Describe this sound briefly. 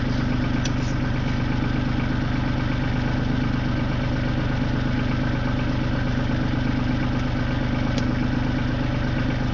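Tractor engine idling steadily.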